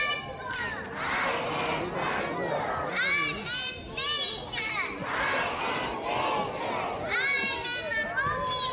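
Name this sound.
children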